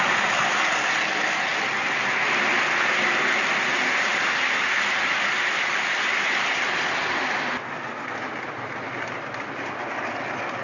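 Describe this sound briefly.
O gauge model trains rolling on the layout's track.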